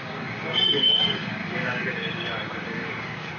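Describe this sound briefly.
Vehicle horns honking.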